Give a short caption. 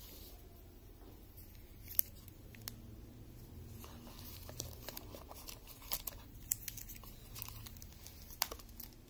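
Plastic packaging crinkling and tearing as wireless earbuds are unpacked from a cardboard box, with scattered light clicks and taps as the earbuds are handled, over a steady low hum.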